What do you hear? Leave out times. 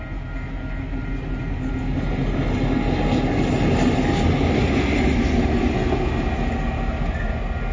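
TasRail diesel locomotive 2054 running light engine over a level crossing.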